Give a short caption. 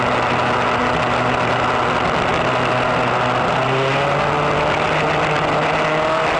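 Vintage rear-engine racing kart's engine at racing speed, heard onboard.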